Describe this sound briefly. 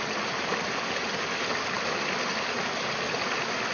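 A rocky mountain stream running and splashing over stones in small cascades, a steady rushing of water.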